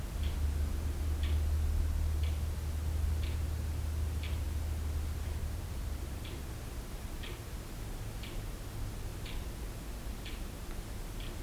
"You are Gone", Atmosphere in a kitchen, Saint-Girons, France - "You are Gone ", atmosphere in a kitchen of an old house.
You are gone, and I am here to listen your absence.
Atmosphere in a kitchen of an old house, in 6 avenue Galliéni, St Girons, France. Clocks and nothing else...